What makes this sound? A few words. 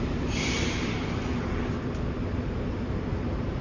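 vehicle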